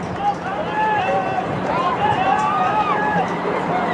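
Several people's voices overlapping, indistinct talk and calling out, over a steady low hum.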